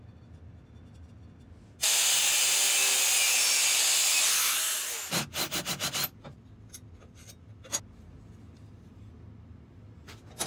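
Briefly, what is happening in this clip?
Steel square tubing handled and clamped on a steel fixture table: scattered clicks, light clanks and short scraping rattles.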